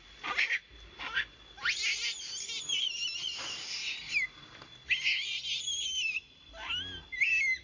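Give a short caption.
Newborn baby macaque screaming in distress.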